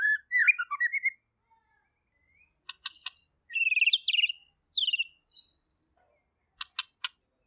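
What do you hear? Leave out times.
White-rumped shama (murai batu) singing clear, varied whistled and warbled phrases, separated by short pauses, with sharp clicks in between.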